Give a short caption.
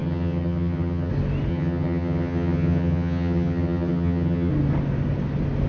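City traffic ambience with a steady low rumble and hum.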